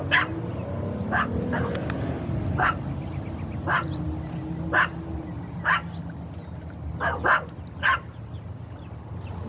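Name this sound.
dog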